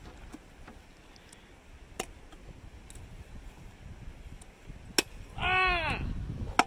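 A bat cracks sharply against a can about five seconds in, followed at once by a short rising-and-falling whoop from a person and wind rushing over the microphone. A few faint knocks come before it.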